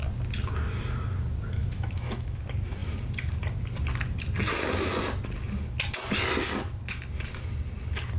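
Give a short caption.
Close-miked eating of spaghetti in tomato sauce with chicken parmesan: wet chewing and slurping of noodles, with a metal fork clinking and scraping on a ceramic plate. Short clicks run throughout.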